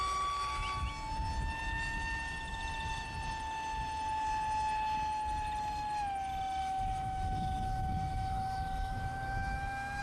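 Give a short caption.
Radio-controlled model aeroplane's motor and propeller whining steadily overhead.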